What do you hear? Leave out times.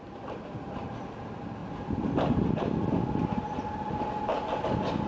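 New Shuttle rubber-tyred guideway train pulling away, its motors whining in two tones, one slowly rising and one slowly falling.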